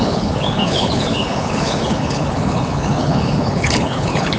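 Steady outdoor background noise with a few faint bird chirps about a second in and a couple of faint clicks near the end.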